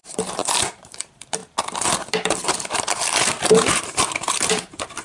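Plastic wrapper from a Littlest Pet Shop Hungry Pets can being torn open and crumpled by hand: dense crinkling and crackling with many sharp crackles.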